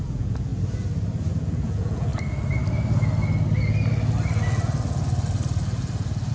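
Steady low hum of an engine running, swelling slightly midway. A faint, thin, wavering high chirp sounds for about two seconds starting two and a half seconds in.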